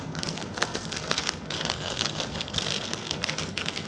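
Handling noise on the GoPro's microphone: steady crackling and rubbing with many small clicks as the camera and its mount are fiddled with by hand.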